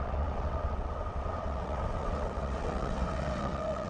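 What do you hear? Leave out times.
A Nathan K5LA five-chime air horn on a CSX GE AC44CW freight locomotive sounds a long blast.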